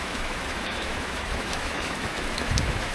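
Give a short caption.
Light rain falling, with scattered drops ticking close to the microphone.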